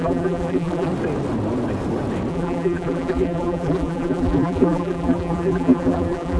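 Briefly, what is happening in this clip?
Steady in-cabin road noise of a car at highway speed on wet pavement: tyres on the rain-soaked road and the engine making an even, low-pitched noise.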